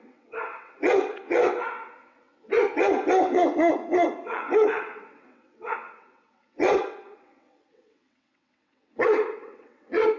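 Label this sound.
dog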